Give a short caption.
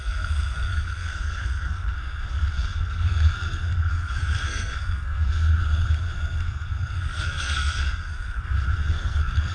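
Wind rumbling on the microphone of a camera moving fast downhill, over the steady hiss of a snowboard sliding on packed snow, with a few short scrapes of the board's edge on turns.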